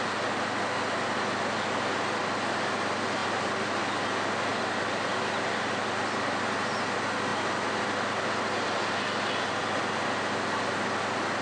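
Steady rushing outdoor noise of a railway station beside road traffic, as a diesel-hauled passenger train moves off along the tracks; no horn, clank or other single sound stands out.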